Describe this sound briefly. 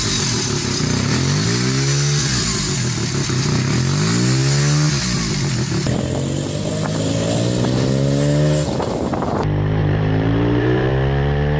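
Suzuki RE5's 497 cc single-rotor Wankel engine being revved up and down again and again, its pitch rising and falling with each blip. The sound is buzzy, likened to a weed whacker.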